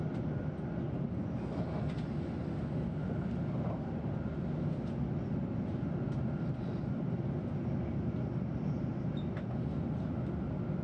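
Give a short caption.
Tokaido Shinkansen N700-series train running at speed, heard from inside a passenger car: a steady low rumble of wheels and running gear.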